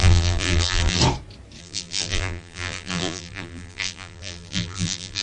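A puppy's claws scratching and scrabbling at a glass door for about a second and a half, then near silence with a few faint taps.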